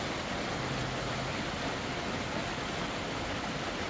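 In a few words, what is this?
stream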